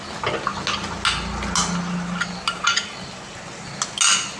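A spoon clinking and scraping against a glass bowl and the rim of a metal kadai as a thick ground paste is scooped into the pan: a few sharp clicks spread over the seconds, with a brief scrape about four seconds in.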